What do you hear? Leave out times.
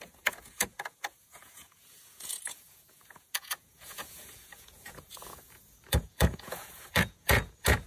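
Hand-tool blows on wood while a wooden door is built.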